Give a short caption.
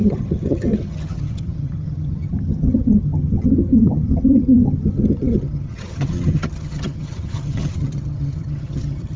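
Domestic pigeons cooing in three low, warbling bouts.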